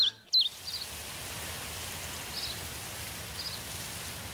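Steady rushing of a stream's flowing water, with a few faint bird chirps over it.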